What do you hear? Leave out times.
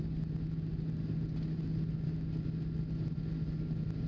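Jet airliner engines heard from inside the passenger cabin during the climb after takeoff: a loud, steady drone with a strong low hum under a broad rush of air.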